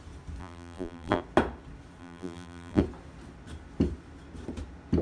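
Wooden rolling pin rolled back and forth over dough circles on a countertop, knocking against the counter about seven times at irregular intervals.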